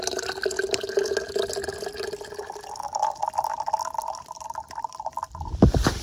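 Hot water poured from a stainless steel kettle into a water bottle, the note rising as the bottle fills. The pour stops about five seconds in, followed by a few knocks.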